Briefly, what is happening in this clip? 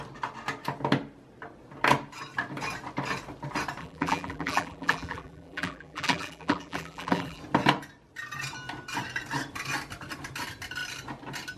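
Screwdriver working the metal screws of a CPU heatsink inside a desktop PC case: clusters of quick metallic clicks and scrapes.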